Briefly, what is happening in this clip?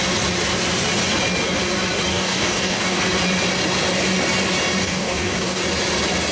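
Norfolk Southern covered hopper cars rolling past, a steady noise of steel wheels on rail with a steady low hum under it.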